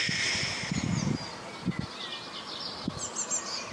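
Birds chirping in the background, with a soft hiss in the first second and three faint dull knocks later on.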